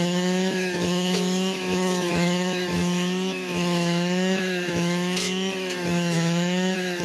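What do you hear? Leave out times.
Two-stroke brushcutter engine held steadily at high revs, its pitch dipping briefly now and then.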